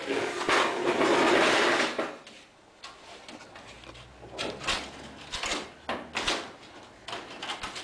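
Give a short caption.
Thin PVC drop-ceiling tiles being flexed and pushed up through a ceiling grid.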